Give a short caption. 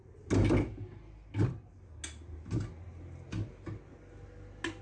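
A few sharp clicks and knocks of the blender jar being handled on its base.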